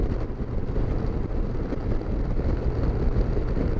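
Steady wind rush over the microphone of a 2021 Yamaha FJR1300 motorcycle cruising at highway speed, with the bike's inline-four engine and road noise underneath.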